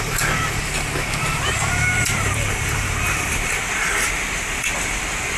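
Close-up eating sounds of a person eating rice and pork by hand from a plate: chewing and fingers working the rice, with a few sharp mouth or finger clicks scattered across the stretch.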